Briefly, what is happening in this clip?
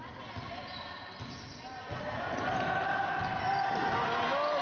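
Basketball game in a sports hall: sneakers squeaking on the court floor and the ball bouncing, with players calling out.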